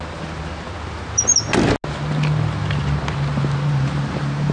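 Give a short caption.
Inside a moving car: loud rustling of the camera against clothing.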